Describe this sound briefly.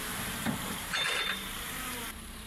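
Forklift engine running steadily, with intermittent metallic clanks and knocks of loading.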